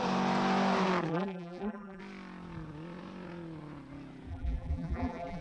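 Rally car engine running hard at high revs, its pitch dipping briefly just after a second in, then holding steadier and quieter as the car pulls away. Near the end a louder engine rumble builds with rising revs.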